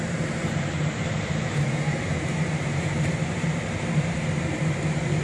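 A steady low mechanical hum with an even background hiss, unchanging throughout.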